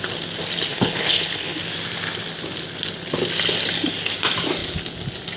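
Sardines frying in a pan of hot oil: a steady high sizzle, with a few sharp clicks as metal tongs lift the fried fish out.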